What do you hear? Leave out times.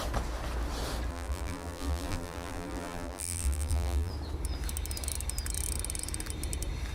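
Shimano Ultegra 2500 spinning reel being cranked during a retrieve.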